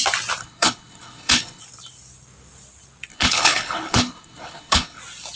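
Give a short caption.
Hoe blade chopping into soil.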